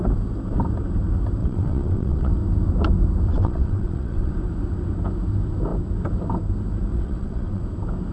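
Steady low road and engine rumble inside a moving car's cabin on a wet road, with scattered light ticks. A windshield wiper sweep right at the start.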